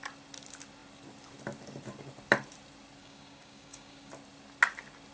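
Light handling noises of fishing tackle and small tools on a tabletop: scattered soft ticks and rustles, with two sharper clicks, one about midway and one near the end, over a faint steady hum.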